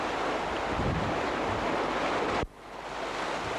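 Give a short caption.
Sea waves breaking and washing over the rocks of a breakwater, heard as a steady rushing surf with wind buffeting the microphone.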